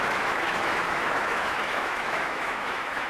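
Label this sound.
audience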